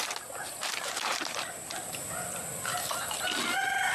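A rooster crowing, one long held call starting about three seconds in. Before it, sharp crackles from a plastic chip bag being rummaged.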